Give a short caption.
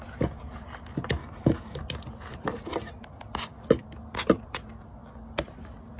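Knife blade scraping and knocking against a plastic cutting board and mixing bowl as diced raw meat is pushed off into the bowl.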